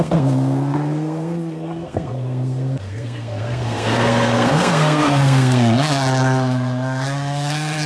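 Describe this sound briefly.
Rally car engine revving hard on a gravel stage, climbing through the gears with sharp breaks at each shift as it approaches and passes.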